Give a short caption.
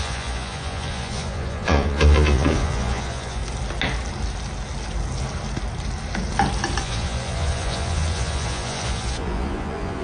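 A metal spoon clinks repeatedly against a small glass bowl as sugar is stirred into soy sauce.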